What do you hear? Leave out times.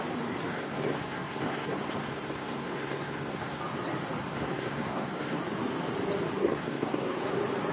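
Steady chorus of insects: a continuous high-pitched shrilling that does not change.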